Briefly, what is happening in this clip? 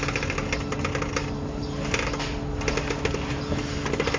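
Ratchet wrench clicking in short quick runs as it is swung back and forth, tightening the oil filter housing cap through a 24 mm socket on an extension until the new seal seats.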